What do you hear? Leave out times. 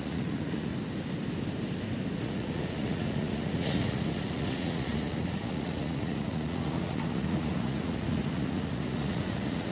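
Steady rushing noise with a constant high-pitched whine over it.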